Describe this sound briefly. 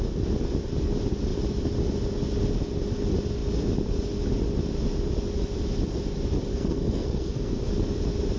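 Audi R8 cruising at freeway speed, heard from a hood-mounted action camera: heavy wind rushing over the microphone with a steady engine drone underneath.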